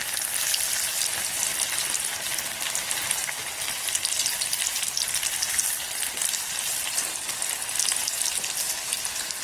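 Battered zucchini slices deep-frying in hot oil in a camp skillet over a wood-burning stove: a steady sizzle with dense crackling, as more slices are lowered in with tongs.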